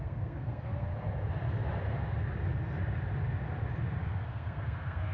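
Jet airliner passing close by, its engines making a loud, steady rumble.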